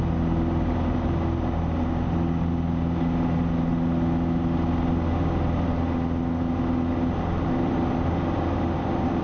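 Piper Warrior's four-cylinder Lycoming engine and propeller running steadily at full power on the takeoff roll.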